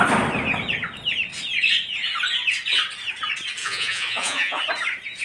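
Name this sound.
budgerigar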